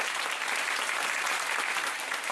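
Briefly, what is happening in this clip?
Audience applauding steadily: many hands clapping together in a dense, even patter.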